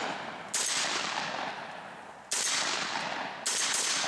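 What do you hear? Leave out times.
Semi-automatic Carina AS-12 shotgun firing five shots at uneven intervals, the last two in quick succession, each with a long echo trailing off. It cycles the mixed old shells without a stoppage.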